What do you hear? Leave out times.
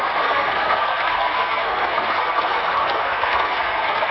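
Steady rushing of flowing river water.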